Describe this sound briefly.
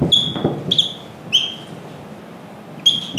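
Dry-erase marker squeaking on a whiteboard as an equation is written.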